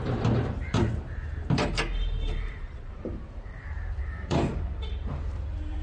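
Sheet-metal cabinet door of a barbecue smoker being worked by hand: a few sharp metal clicks and clanks, the loudest about four and a half seconds in.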